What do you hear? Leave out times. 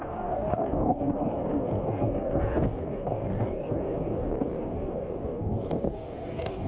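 Stream water rushing briefly.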